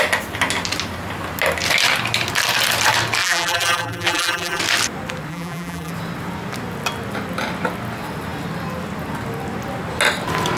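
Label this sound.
snail shells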